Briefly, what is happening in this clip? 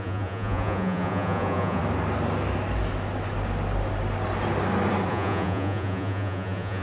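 Fire truck's engine running steadily: a low, even drone.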